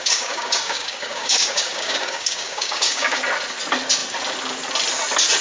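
Slow-moving steam train passing along a station platform, with a steady hiss of steam and sharp, irregular clanks from the running gear and coaches. The sound grows louder near the end as the locomotive, pannier tank No. 6412, comes alongside.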